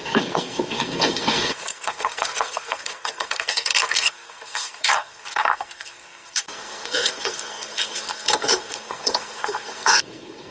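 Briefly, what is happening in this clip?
Metal parts of a Makita 1800 electric hand planer clinking, clicking and knocking as it is handled and taken apart by hand. The sound comes in several stretches joined by cuts, with the clicks coming fast in places.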